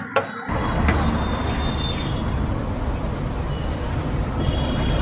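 A metal spatula clicks sharply against a flat iron griddle, then steady street traffic rumble takes over, with a few faint short high tones in it.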